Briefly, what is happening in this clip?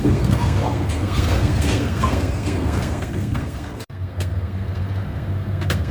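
Inside a moving double-decker passenger train carriage: a steady low rumble and hum of the running train.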